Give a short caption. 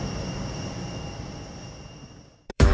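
Airport aircraft noise.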